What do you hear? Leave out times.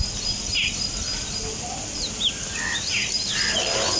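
Several birds chirping outdoors, with many short, quick chirps overlapping throughout and a thin, steady high trill that stops and restarts a few times.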